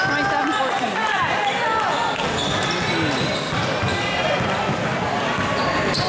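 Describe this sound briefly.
Basketball game in a gym: a ball dribbling on the hardwood court under echoing chatter and calls from players and spectators.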